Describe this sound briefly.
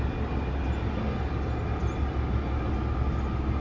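Freight train passing.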